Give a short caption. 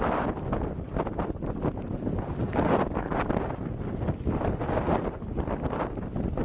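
Loud wind noise buffeting the microphone of a camera carried on a moving mountain bike. Frequent short knocks and rattles come through from riding over a bumpy dirt and gravel track.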